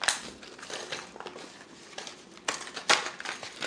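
Rustling and light clicking as a spinnerbait's wire and blades are handled, with a few sharper scrapes that grow louder near the end.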